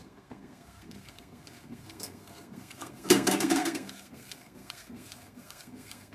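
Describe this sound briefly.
ACP-PRO inkjet CD and ID card printer running: a steady run of fast, even ticks from the print carriage shuttling across the card tray.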